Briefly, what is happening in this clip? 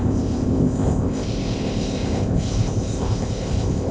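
Ichibata Electric Railway 5000 series electric train (ex-Keio 5000 series) running, heard from inside the carriage: steady wheel-on-rail noise with a constant hum underneath.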